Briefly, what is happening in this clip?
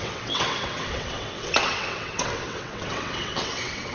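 Badminton rally.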